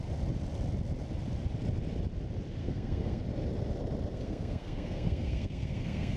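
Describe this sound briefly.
Wind buffeting the microphone and tyres rolling on asphalt as a speed trike runs fast downhill: a loud, steady rushing.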